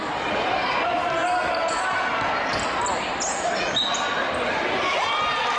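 Live basketball game sound in a gym: a ball bouncing on the hardwood court amid the overlapping chatter and shouts of crowd and players, echoing in the hall.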